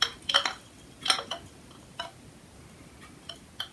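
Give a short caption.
Bamboo wind chime pieces knocking together, faint hollow clacks at irregular intervals.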